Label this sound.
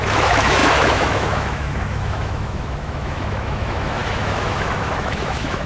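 ocean waves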